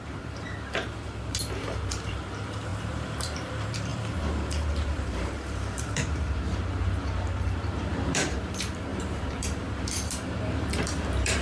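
Metal forks clicking and scraping on ceramic plates as two people eat, a scatter of sharp clinks with the strongest two near the end. A steady low hum runs underneath.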